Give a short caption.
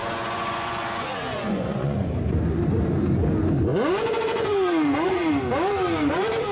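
Sportbike engines revved hard, the pitch falling away steeply each time the throttle is let off.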